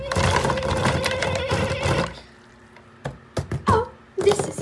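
Water splashing and sloshing in a small toy pool as a hand stirs it, under one long held vocal note; both stop about halfway. A few light knocks follow, and a voice starts near the end.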